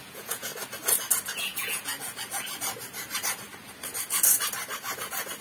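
Knife blade scraping a piece of dried coconut shell in quick, repeated rasping strokes, levelling and smoothing it.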